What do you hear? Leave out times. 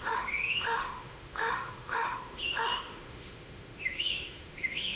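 Spring woodland birdsong.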